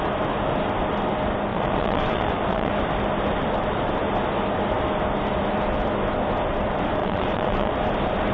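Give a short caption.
Electric motor and propeller of a Reptile S800 flying wing, heard through its onboard camera's microphone under heavy wind rush.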